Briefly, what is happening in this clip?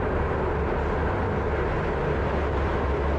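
Keihan 800 series electric train running steadily through a subway tunnel, a continuous rumble of wheels on rails and running gear heard inside the car.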